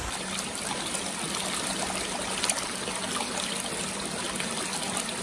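Steady rush of running water.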